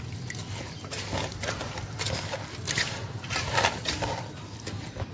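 A hand kneading and squeezing wet chicken feed mash in a metal bowl: irregular soft squelches and slaps, with a sharper one near the end.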